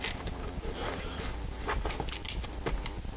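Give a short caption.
Black sneakers creaking and rustling as feet are worked into them and a hand handles the collar and laces, with scattered small clicks and scuffs, over a steady low hum.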